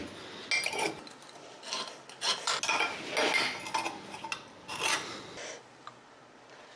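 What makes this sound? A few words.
belt grinder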